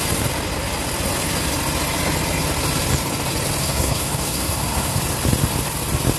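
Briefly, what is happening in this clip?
Home-built sawmill bandsaw running steadily under engine power.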